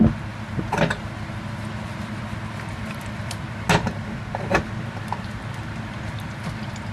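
A few sharp knocks and clicks of cookware being handled on the stove, spread through a steady low hum.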